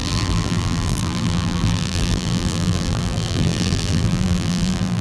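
Large mobile crane's engine running steadily, a low rumble, with a steady hum that sets in about one and a half seconds in and again after about four seconds.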